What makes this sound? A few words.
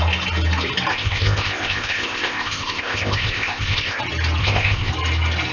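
running water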